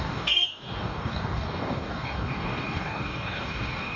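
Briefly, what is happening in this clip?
Street traffic with a steady hum of vehicles. Horns toot several times.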